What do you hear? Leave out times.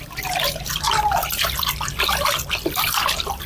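Water splashing and dripping in a plastic basin as hands scoop it over a baby monkey being bathed: a quick, uneven run of small splashes and drips.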